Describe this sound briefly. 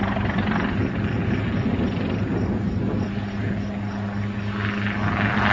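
Light helicopter flying low, its engine and rotor running with a steady drone.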